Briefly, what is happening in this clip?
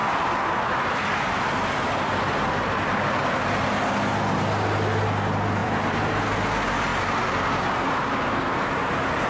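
Steady highway traffic: cars, pickups and trucks passing with a continuous rush of tyre and engine noise.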